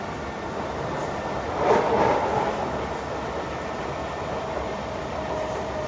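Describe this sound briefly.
Kawasaki C151 metro train heard from inside the car while running: a steady rumble of wheels on rail with a faint motor whine.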